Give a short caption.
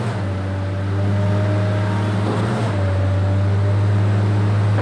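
Schwing stationary concrete pump running under load, its diesel engine droning steadily.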